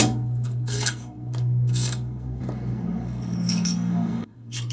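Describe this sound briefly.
Irregular metallic clinks and knocks as steel bicycle frame parts and tools are handled and knocked together during disassembly.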